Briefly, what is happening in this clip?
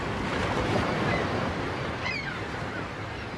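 Seaside ambience of wind and waves.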